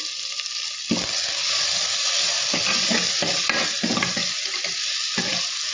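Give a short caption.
Chopped onion, tomato, green chilli and curry leaves hit hot coconut oil in a clay pot and sizzle loudly at once. After a brief break, the frying goes on while a spoon stirs them, with repeated scrapes and knocks against the pot.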